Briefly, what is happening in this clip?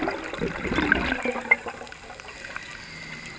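Scuba diver's regulator breathing, heard underwater.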